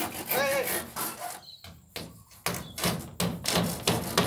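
Hand saw cutting through a wooden board in quick back-and-forth strokes, the strokes running steadily through the second half; a man's voice is heard briefly near the start.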